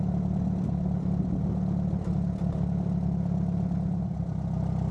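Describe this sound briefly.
Allis-Chalmers B tractor's four-cylinder engine running steadily as the tractor drives along.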